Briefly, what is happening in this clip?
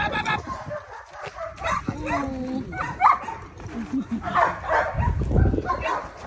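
Nine-month-old German Shepherd barking again and again during protection bite work, mixed with men's voices.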